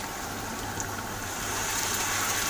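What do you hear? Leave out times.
Onion-tomato masala sizzling in a kadhai.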